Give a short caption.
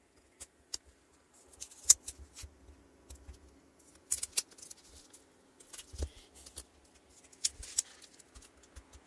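Tape being peeled off cardboard backing boards and clear plastic wrap, with irregular crackles, rustles and light taps as the packages are handled.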